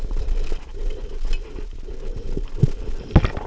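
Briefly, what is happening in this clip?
Mountain bike rolling down a loose gravel track: tyres crunching over stones and the bike rattling, with wind rumbling on the camera's microphone.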